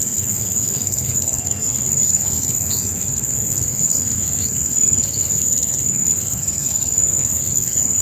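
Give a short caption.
Steady high-pitched trill of crickets, unbroken and even, over a low steady rumble.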